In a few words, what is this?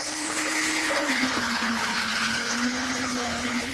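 concrete vibrator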